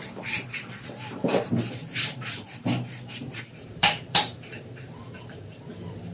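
Paintbrush bristles rubbing along a handrail in short, uneven strokes, faint and scratchy, with two sharper strokes about four seconds in.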